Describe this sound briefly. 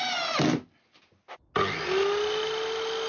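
Power tools in quick succession. A short burst from a cordless drill-driver comes first.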